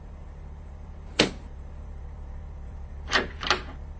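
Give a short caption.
A husky's paws knocking against a wooden door as it leaps up at the handle.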